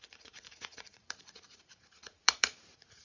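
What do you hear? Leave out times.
Small dry craft sounds over glass slime trays.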